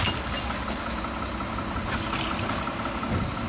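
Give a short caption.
Automated side-loader garbage trucks with the diesel engine running, the lifting arm at work with a few sharp clanks, and short air-brake hisses now and then.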